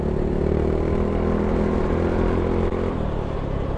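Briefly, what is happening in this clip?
Small motor scooter engine running at road speed.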